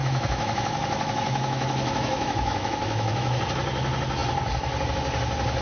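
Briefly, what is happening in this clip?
Belt-driven piston air compressor running steadily, a loud hum with a fast chugging pulse.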